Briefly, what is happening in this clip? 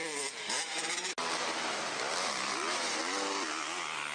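Motocross dirt bike engines revving hard over the track, their pitch rising and falling sharply with throttle and gear changes, more than one bike overlapping at times.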